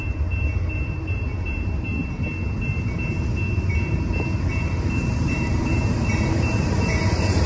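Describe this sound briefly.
BNSF freight train led by GE C44-9W diesel locomotives approaching and passing close by.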